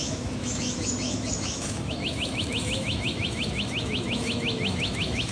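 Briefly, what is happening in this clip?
A bird calling high-pitched.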